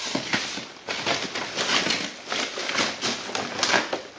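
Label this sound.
rummaging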